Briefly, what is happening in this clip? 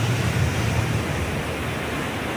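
Waterfall rushing steadily, an even hiss of falling water.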